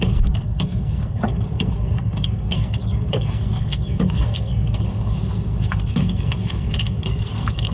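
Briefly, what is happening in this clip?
Metal fiberglass bubble-buster roller being rolled back and forth over a resin-wetted fiberglass mat patch, giving irregular light clicks and rattles.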